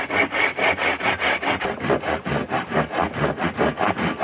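Folding pruning saw cutting grooves into the end of a wooden pole, in quick, even back-and-forth strokes at about four a second.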